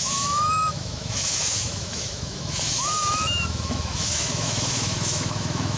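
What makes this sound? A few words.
monkey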